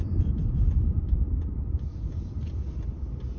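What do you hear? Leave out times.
Road noise from inside a moving car.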